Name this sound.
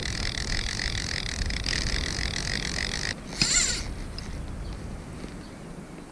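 fishing reel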